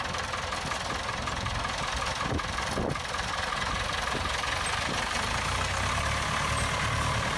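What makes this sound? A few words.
tractor engine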